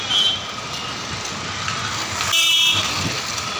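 Street traffic noise with a short vehicle horn honk a little past halfway through, the loudest sound. A fainter brief toot comes near the start.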